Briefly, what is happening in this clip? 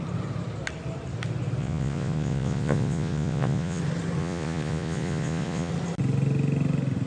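A motor vehicle's engine running steadily close by.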